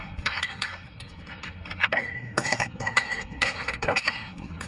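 Ice cubes dropped one after another into a glass cup, clinking and knocking against the glass. A thin high ring lasts about a second from about two seconds in.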